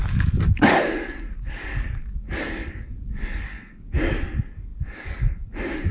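A mountain biker breathing hard and fast, about one breath every three-quarters of a second, with a low rumble underneath.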